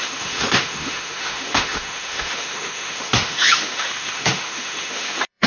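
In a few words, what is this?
footsteps in brush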